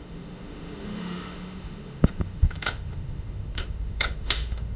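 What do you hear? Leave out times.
Scattered sharp metal clinks and taps of a spanner and hands against an aluminium Vespa engine crankcase while a crankshaft oil seal is pressed into its seat.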